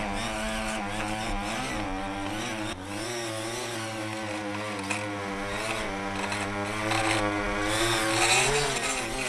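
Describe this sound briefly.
Small petrol engine of a yard power tool running, its pitch wavering up and down as it works under changing load.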